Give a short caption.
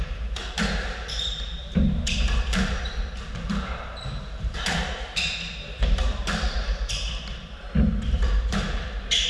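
Squash rally: the ball smacking off rackets and the court walls in quick succession, with short high squeaks of shoes on the wooden floor.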